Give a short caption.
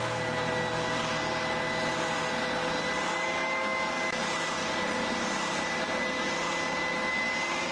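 Woodworking power tools shaping a laminated ash bow blank.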